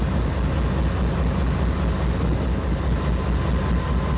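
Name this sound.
locomotive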